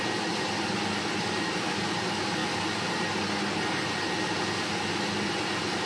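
Countertop blender motor running at a steady speed, blending pancake batter with almonds.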